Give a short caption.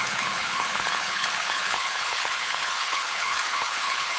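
Steady rain falling on a surface, with scattered individual drop ticks and a few faint held tones underneath.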